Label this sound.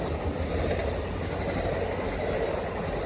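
passenger train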